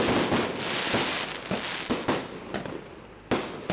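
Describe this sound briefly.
Chinese firecrackers going off in a dense, rapid run of cracks.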